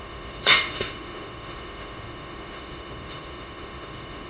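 Sheet-aluminium flap part set down on a wooden workbench: one sharp metallic clack with a short ring, and a lighter knock just after. Later comes the faint scratch of a marker writing on the metal.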